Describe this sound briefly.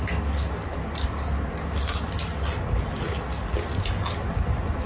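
Steel spoons clinking and scraping against porcelain bowls while eating, with scattered sharp clicks.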